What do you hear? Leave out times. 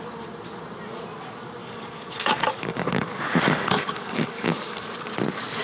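Honeybees buzzing as a steady hum around comb cut open from a wild colony.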